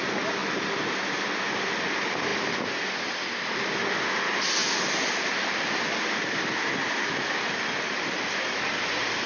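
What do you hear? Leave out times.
Street traffic: a steady wash of passing vehicles and buses.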